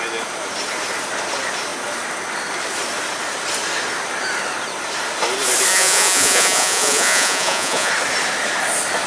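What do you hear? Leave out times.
Sri Lankan diesel power set running along the track.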